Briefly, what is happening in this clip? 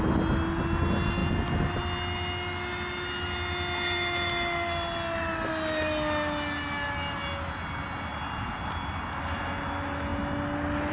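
Turnigy 3648 1450kv brushless motor on 6S spinning a 6x5.5 propeller on a FunJet RC jet in flight.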